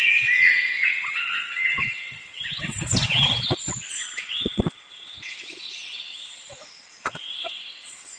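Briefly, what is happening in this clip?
Birdsong: several small birds chirping and trilling in quick, gliding notes, busy throughout.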